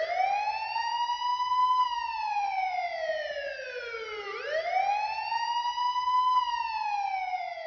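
Police siren wailing: its pitch climbs over about two seconds and then sinks slowly, twice, and it fades away near the end.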